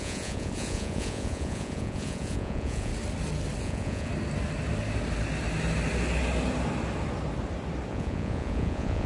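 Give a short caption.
Steady road traffic noise.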